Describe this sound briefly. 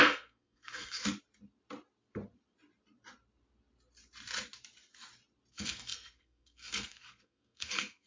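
Chef's knife slicing a green bell pepper on a plastic cutting board: about twenty separate short cuts at an uneven, unhurried pace.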